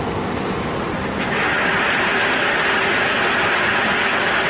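Tipper truck's diesel engine running as the tipping body rises. About one and a half seconds in, a load of crushed stone starts pouring out of the back, adding a louder rushing noise.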